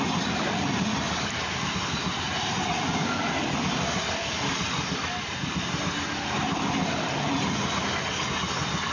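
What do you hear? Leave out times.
Electric multiple unit (EMU) local train passing close at speed.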